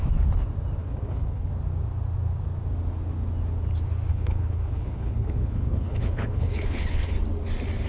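Steady low wind rumble on the microphone, with a short hiss near the end.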